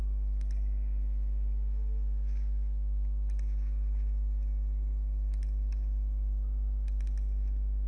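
Steady low electrical mains hum, with a few faint mouse clicks.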